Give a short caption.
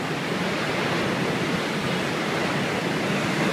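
Ocean waves breaking on a rocky shore.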